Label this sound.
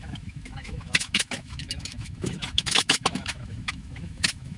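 plastic chair parts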